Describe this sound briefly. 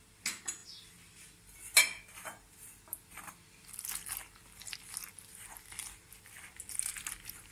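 Flour being mixed by hand in a glass bowl.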